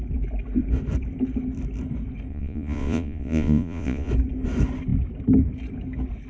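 Kayak being paddled through mangroves: irregular paddle swishes, knocks and scrapes, the loudest about five seconds in, over a steady low hum.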